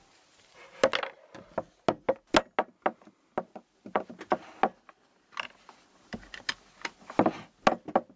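An irregular series of short clicks and knocks as a FireWire cable is swapped: connector plugs pulled and pushed in, the small Apogee Duet audio interface handled and set down on a wooden desk.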